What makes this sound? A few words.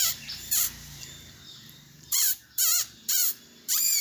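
puppy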